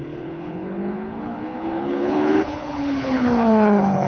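Car engine accelerating, its pitch climbing for about two and a half seconds, then dropping suddenly. The pitch then falls steadily as the sound grows louder, loudest near the end, like a car speeding past.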